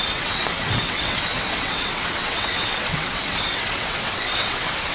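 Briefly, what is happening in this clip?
Steady rainfall, an even hiss of drops.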